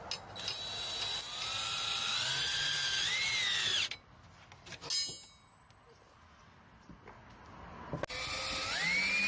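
Cordless drill-driver driving screws through the steel mounting plates of table legs into a wooden tabletop. Its motor whine rises as it speeds up and stops about three and a half seconds in. It starts again near the end, rising to a steady high whine.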